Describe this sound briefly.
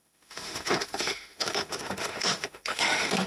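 Cardboard headphone box and its plastic packaging being opened by hand.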